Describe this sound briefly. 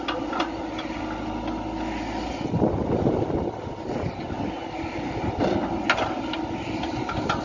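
Caterpillar 416F2 backhoe loader's diesel engine running steadily as the backhoe arm digs, with scattered sharp knocks of the steel bucket against stony dirt.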